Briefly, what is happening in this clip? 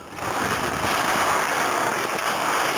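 Skis sliding and scraping over snow on a downhill run, mixed with wind rushing over the microphone.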